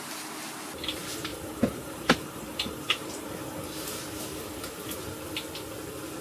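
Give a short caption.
Food cooking on the heat, sizzling: a steady hiss with many small scattered pops and crackles over a faint steady hum.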